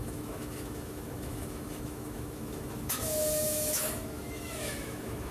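Electric train running with a steady low hum; about two and a half seconds in, a short loud train horn blast, a hissing burst with one steady tone lasting just under a second, sounded as an oncoming electric multiple unit approaches on the next track, followed by faint falling tones.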